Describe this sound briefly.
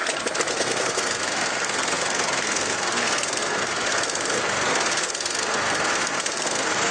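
Petrol lawnmower engine fuelled with 25% nitro fuel and engine oil in the tank, cold-started with a few short tugs of the pull cord.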